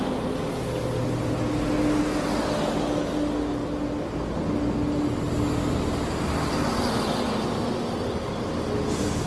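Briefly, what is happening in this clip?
Chiltern Railways Class 168 Turbostar diesel multiple unit moving along the platform close by.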